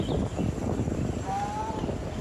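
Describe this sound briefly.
Riding noise from an electric-converted vintage Vespa scooter: steady wind and road rumble with no engine beat, plus a few short squeaks.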